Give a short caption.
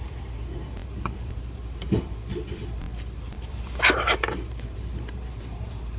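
Lemons and a kitchen knife handled on a hard surface: a few light knocks and clicks.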